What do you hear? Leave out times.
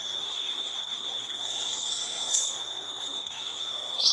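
Steady high-pitched insect drone throughout.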